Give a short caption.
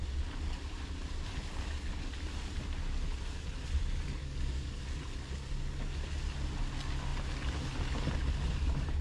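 A vehicle on the move.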